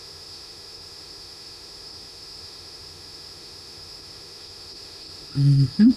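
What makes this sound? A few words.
human voice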